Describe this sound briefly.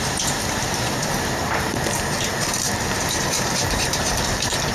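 Raccoons feeding: irregular small crunches, clicks and light splashes as they chew crackers and kibble and paw at food in water bowls.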